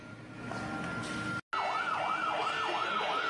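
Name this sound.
siren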